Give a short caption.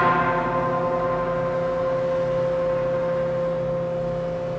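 Cristal Baschet sounding long, ringing tones.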